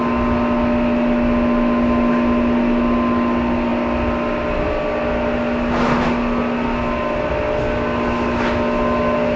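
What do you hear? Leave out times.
A motor-driven appliance, like a fan, running with a steady machine hum made of several constant tones.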